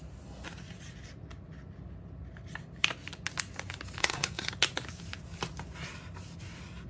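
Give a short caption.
Sheets of origami paper being handled: intermittent crisp rustling, crinkling and sharp flicks as the sheets are shuffled and fanned through, with a few louder clusters.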